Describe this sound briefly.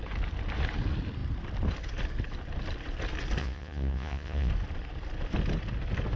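Hardtail mountain bike (Commencal Meta HT AM) riding a rocky dirt trail: continuous wind buffeting on the camera microphone over the rumble of tyres on rock and dirt, with frequent rattles and knocks from the bike.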